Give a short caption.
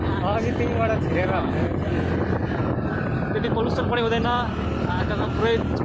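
Motorcycle engine running steadily on the move, with wind buffeting the microphone.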